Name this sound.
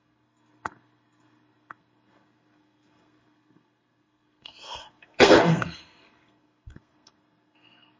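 cough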